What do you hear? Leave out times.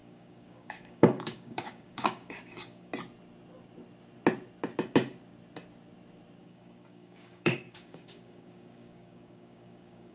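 Irregular clatter of kitchen utensils on a wooden cutting board: a chef's knife knocking on the board as fish is sliced, and a stainless steel bowl and metal spoon being handled, about twenty short, sharp knocks and clinks.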